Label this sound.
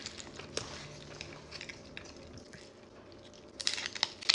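chewing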